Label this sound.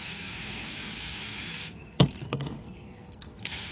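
spray paint can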